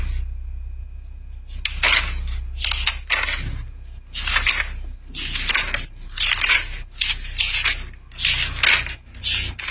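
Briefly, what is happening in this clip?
Paper being handled.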